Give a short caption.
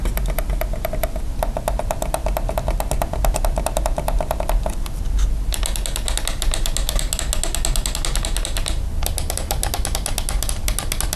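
Logitech MX Master 3S's quiet-click buttons being clicked rapidly over and over, soft and muted.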